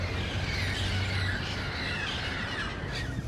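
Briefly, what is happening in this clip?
A flock of parrots squawking and screeching, with many short calls overlapping without a break and a steady low rumble underneath.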